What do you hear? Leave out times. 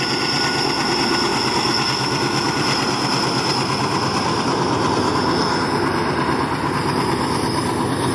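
Twin ALCO WDG-3A diesel-electric locomotives working hard on full notch up a gradient, their 16-cylinder ALCO 251 engines giving a loud, steady drone.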